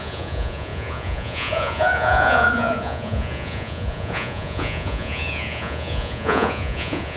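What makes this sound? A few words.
rooster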